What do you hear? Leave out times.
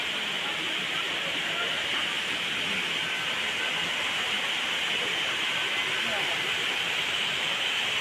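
A steady outdoor hiss, strongest in the upper range, with a few faint short sounds over it.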